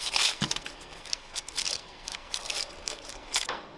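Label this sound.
onion peeling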